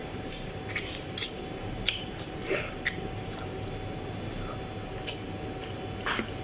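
A person eating crab and rice by hand: scattered short wet smacks and clicks of sucking and chewing crab meat from the shells.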